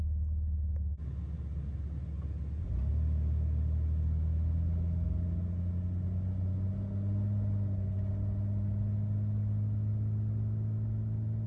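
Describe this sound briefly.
2005 Jeep Wrangler TJ's 4.0-litre inline-six engine heard from inside the cabin while driving at low speed.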